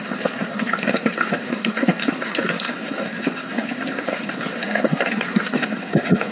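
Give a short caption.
Underwater reef ambience: a steady crackle of many small, sharp clicks.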